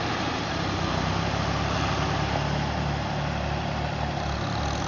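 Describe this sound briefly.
Small farm tractor engines running steadily.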